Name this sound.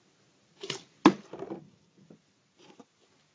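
knock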